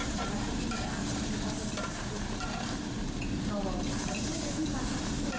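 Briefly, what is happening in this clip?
Slices of meat sizzling on a round tabletop Korean barbecue grill, a steady hiss, with a few clicks of metal tongs as the meat is turned and lifted.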